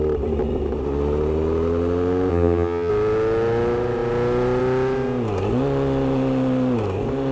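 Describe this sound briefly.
Kawasaki Z900RS inline-four through a Misty Kintaro short-pipe aftermarket muffler, heard from the rider's seat while riding. The exhaust note climbs as the bike accelerates and drops sharply at each upshift.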